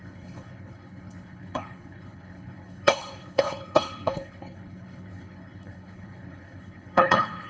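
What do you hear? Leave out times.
Spatula scraping and knocking against a frying pan and a ceramic plate while stir-fried chicken and vegetables are tipped out and piled up, giving scattered clinks in short clusters over a steady low hum.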